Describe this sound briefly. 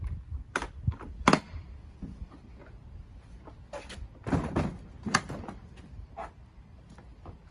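Milwaukee Packout plastic tool boxes being lifted, set down and fitted together on a stack: an irregular series of hard plastic knocks and clicks.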